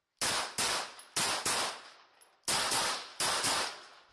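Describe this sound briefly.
Glock 34 9mm pistol fired rapidly in pairs and strings of shots, close to the microphone.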